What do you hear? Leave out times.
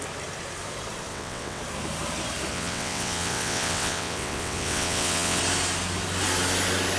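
Several cars driving past close by one after another.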